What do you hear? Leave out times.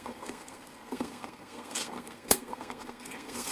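Shoulder strap's snap hook clicking on the rings of a Cordura pouch.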